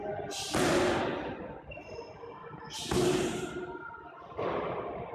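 Four hard smacks of strikes landing on leather focus mitts, spaced irregularly, each ringing out in a long echo off the hard walls of a squash court.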